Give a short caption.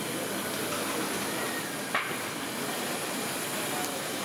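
Chicken pakoda deep-frying in oil in a kadai: a steady sizzling hiss.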